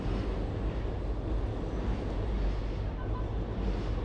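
Steady low rumble of city street noise, traffic-like, with no distinct single event.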